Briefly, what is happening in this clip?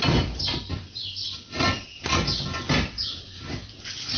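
Concrete blocks knocking and scraping against each other as they are set in place by hand, in an irregular run of short knocks and scrapes.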